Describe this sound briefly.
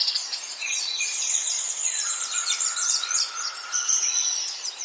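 Birdsong: a dense chorus of small birds chirping and trilling, with a long rapid trill.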